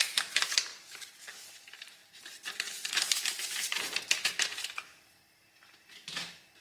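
Small plastic zip bag crinkling as it is handled and emptied of powder, in short crackly spells right at the start and again from about two and a half to five seconds in.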